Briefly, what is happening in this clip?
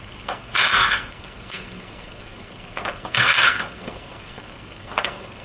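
Plastic sewing clips clicking shut as they are pressed onto layered sweatshirt fabric, with brief rustles of the cloth being handled. The clicks come in a few small clusters.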